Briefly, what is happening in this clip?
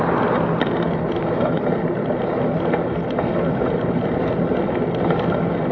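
Steady hum of a vehicle travelling at an even speed along a road, with steady low tones under road and wind noise on the microphone.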